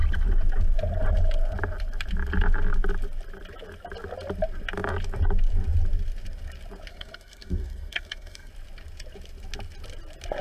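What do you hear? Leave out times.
Muffled underwater noise through a speargun-mounted action camera's waterproof housing: low rumbling water rush that swells and fades as the diver swims over a rocky seabed, with occasional sharp clicks.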